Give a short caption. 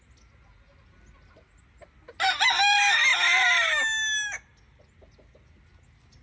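Rooster crowing again and again: about six long crows spread out.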